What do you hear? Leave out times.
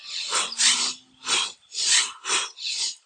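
Fast, forceful breathing of two people doing vyaghra kriya (tiger breathing) at speed: quick rhythmic breaths in and out.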